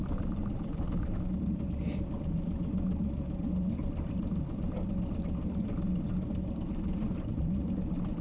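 Boat motor running steadily at idle, a continuous low rumble.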